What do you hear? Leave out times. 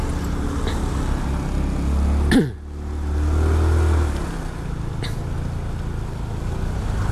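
Motorcycle engine running and road noise from riding slowly through traffic.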